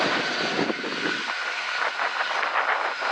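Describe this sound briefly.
Boeing 787-9 Dreamliner's jet engines rushing steadily as the airliner rolls out on the runway just after landing.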